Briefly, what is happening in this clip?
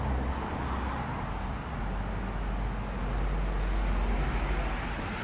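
Road traffic on a narrow town street.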